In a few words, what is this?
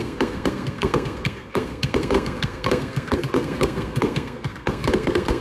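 fireworks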